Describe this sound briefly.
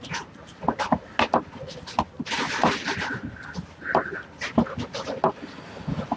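Clear acrylic stamp block tapped onto an ink pad and pressed onto cardstock over and over: a string of irregular sharp taps and clicks.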